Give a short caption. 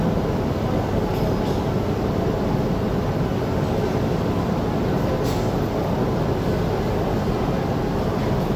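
Steady low rumble and hum of a funicular station with the train standing at the platform, and a few faint clicks.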